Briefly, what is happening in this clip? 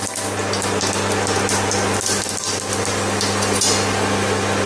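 Cumin seeds crackling and popping in hot oil in a small steel saucepan.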